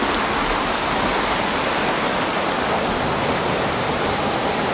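A creek swollen by heavy rain and running in flood, with muddy water rushing past in a loud, steady wash.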